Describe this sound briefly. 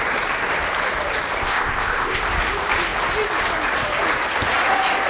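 Audience applauding steadily: dense, continuous clapping from a full hall.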